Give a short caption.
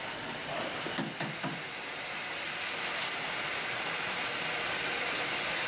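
Shopping-centre ambience: a steady hum and hiss of the mall's ventilation and machinery.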